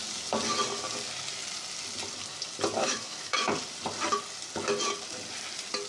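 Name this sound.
frying food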